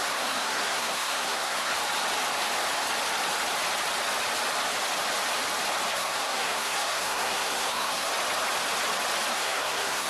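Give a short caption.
Kubota ER470 four-row combine harvester running steadily while cutting and threshing rice, its engine and machinery making a loud, even noise.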